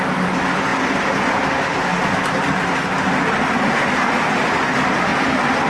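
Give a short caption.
Electric O-gauge model trains running laps on tubular three-rail O-27 track: a steady running noise of motors and wheels that holds without a break.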